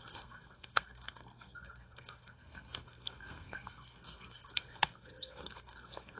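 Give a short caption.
Paper packing wrapping, kraft paper and tissue, rustling and crinkling as it is handled and pulled away.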